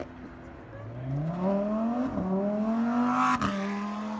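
Lamborghini Huracán's V10 engine accelerating hard past, its pitch climbing, with a sharp crack at an upshift about three and a half seconds in, after which it holds a steady note.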